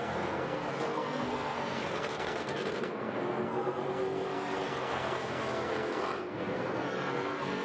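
Several dirt-track race cars' engines running at speed around the oval, their pitches shifting as the cars move through the turns.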